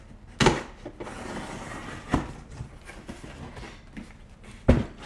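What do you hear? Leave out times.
A cardboard shipping box being opened by hand: a series of sharp knocks and taps against the box.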